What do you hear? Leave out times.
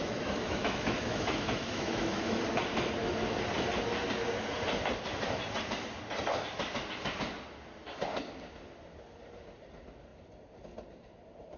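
Kintetsu 30000 series Vista Car limited express running along the platform, its wheels clattering over the rail joints under a steady hum.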